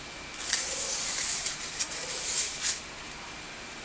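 Rustling and a few light clicks from hands handling small craft pieces on a work table, lasting about two and a half seconds.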